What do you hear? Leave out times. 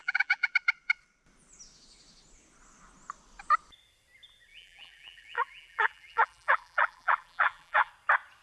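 Wild turkey gobblers gobbling.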